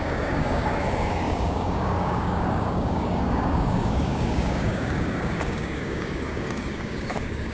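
Road traffic noise: a passing vehicle's tyre and engine noise swells and fades over a few seconds, over a steady low rumble.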